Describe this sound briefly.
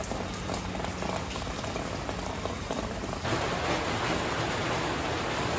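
Steady rain falling.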